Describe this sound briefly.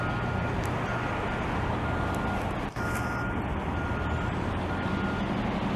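Larue Beluga loader-mounted snowblower running steadily on a CAT 980K wheel loader, with the hard rush of its engine and blower casting snow.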